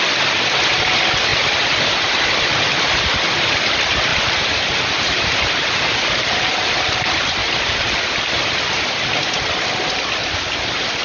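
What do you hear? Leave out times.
Heavy rain pouring steadily, with water running over the street surface.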